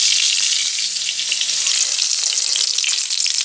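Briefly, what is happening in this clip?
Marinated fish pieces frying in hot oil in a metal wok.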